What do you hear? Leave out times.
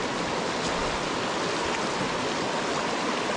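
Fast, shallow trout stream rushing over rocks in a riffle: a steady, close rush of water.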